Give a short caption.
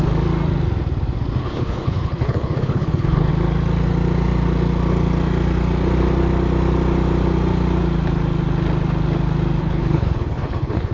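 Small motor scooter's engine running while ridden along a bumpy dirt track.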